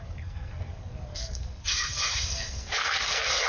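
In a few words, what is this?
frying fish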